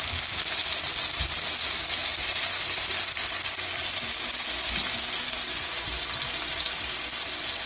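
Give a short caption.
Spice-coated pangas fish steaks frying in a little oil in a pan: a steady sizzle with fine crackling throughout.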